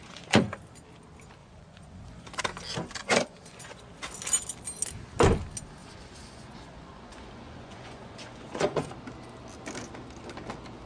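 Car keys jangling, with a series of clicks and knocks from a BMW E39 wagon's door handle, door and hood latch as the hood is popped and lifted. Two clicks come at the start, a cluster of knocks about two and a half to three and a half seconds in, the loudest knock about five and a half seconds in and another about eight and a half seconds in.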